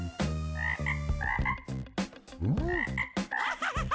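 Frog croaks, repeated in quick short calls, with sharp clicks and a few sliding whoops that rise and fall in pitch.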